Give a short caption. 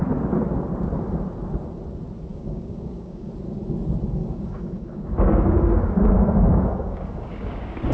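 Thunder: several sharp claps.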